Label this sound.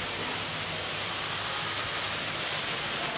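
waterfall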